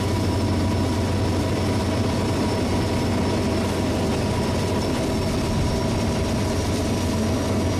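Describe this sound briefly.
Steady running noise of a moving freight train's diesel locomotive, heard from a vehicle pacing alongside it: a constant low drone with several steady whining tones over an even rush of road and wheel noise.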